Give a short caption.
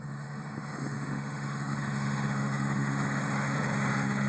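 Air Creation microlight trike's engine and pusher propeller running at low taxi power, a steady drone that grows louder as the trike rolls closer.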